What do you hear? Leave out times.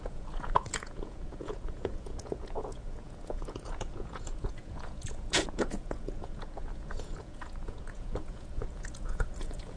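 Close-miked chewing and biting of chewy spicy braised ox feet, with many short, irregular wet mouth clicks.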